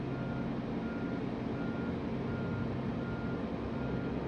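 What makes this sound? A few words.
reversing alarm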